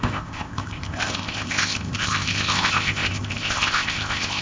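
Water poured from a hand-held container in a stream, trickling and splashing into a shallow plastic kiddie pool.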